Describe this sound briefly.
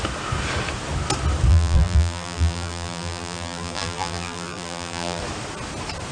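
Light, scattered clicks and taps of small brass clock parts as a torsion clock movement is handled and assembled.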